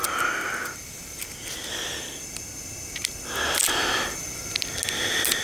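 A person breathing audibly through the nose, four soft breaths about a second and a half apart, with a few faint clicks from fingers handling the baitcasting reel while taping down the line knot on the spool.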